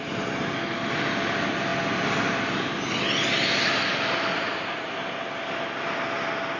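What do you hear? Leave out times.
Rotary floor machine (the kind used to buff store floors) sanding down a patched hardcourt tennis court, powered by a portable generator: a steady grinding noise with a constant hum.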